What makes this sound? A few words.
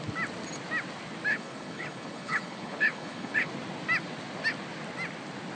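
bird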